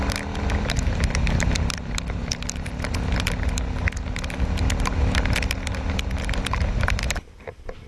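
Yamaha V Star cruiser's V-twin engine running on the highway in rain, with wind rush and a rapid crackle of raindrops hitting the mounted camera. About seven seconds in it cuts off abruptly to quiet indoor room tone with a few faint clicks.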